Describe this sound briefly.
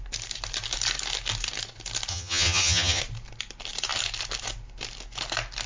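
Foil wrapper of a hockey card pack being torn open and crinkled by hand.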